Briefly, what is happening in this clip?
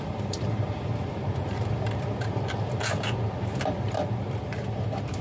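Raw crab being broken up and cut with kitchen scissors on a wooden cutting board: scattered sharp clicks and cracks of shell and scissor blades, about seven or eight in all, over a steady low hum.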